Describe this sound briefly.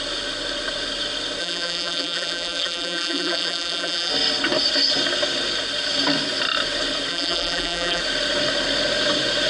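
Off-road vehicle driving through muddy water and puddles, its engine droning steadily and muffled, with water sloshing.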